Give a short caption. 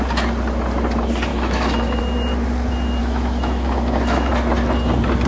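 Heavy earthmoving machinery, a bulldozer and dump trucks.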